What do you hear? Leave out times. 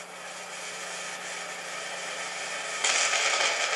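Steady hiss with a low, steady hum underneath, slowly growing louder.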